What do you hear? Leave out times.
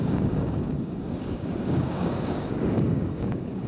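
Rushing wind buffeting the microphone of a skier's camera during a downhill run, mixed with the hiss of skis sliding on groomed snow.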